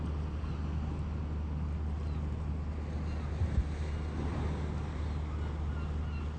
Whitby, UK - 30 minutes on East Pier ... Whitby ...
30 minutes on Whitby East pier ... waves ... herring gull calls ... helicopter fly thru ... fishing boats leaving and entering the harbour ... open lavalier mics clipped to sandwich box ...
29 April, 10:00